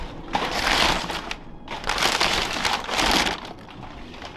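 Crumpled brown kraft packing paper rustling and crinkling as it is pulled out of a cardboard shipping box, in two long bursts that die down about three and a half seconds in.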